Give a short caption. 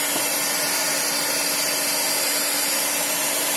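Plastic bottle crinkling and rustling in the hands in short bursts.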